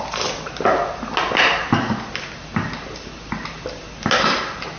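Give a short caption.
A man gulping a drink from a plastic bottle: a string of short swallowing gulps at irregular intervals.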